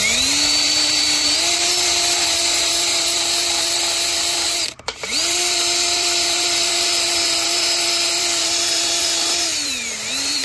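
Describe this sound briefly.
Cordless drill spinning a wire wheel against the steel trailer tongue, scrubbing paint and corrosion down to bare metal so the new jack gets a good ground. It runs in five bursts, each spinning up to a steady whine.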